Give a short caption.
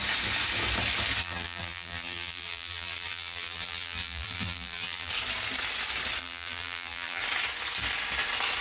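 Pieces of branzino fish sizzling as they shallow-fry in hot oil in a frying pan, with a few sharp clicks of a spatula turning them against the pan.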